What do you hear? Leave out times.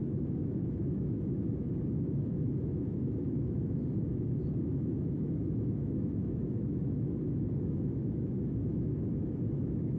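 Steady roar of jet engines and rushing air heard inside the cabin of an Airbus A321 airliner in flight: a loud, even, low rumble.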